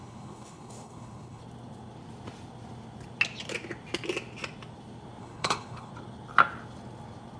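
Light clicks and rattles from spice containers and a measuring spoon being handled while seasonings go into the pot. They come in a few short clusters in the second half, after a stretch of faint steady hum.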